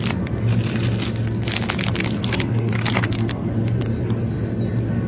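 A steady low hum under repeated crinkling of a plastic bag of potatoes being handled.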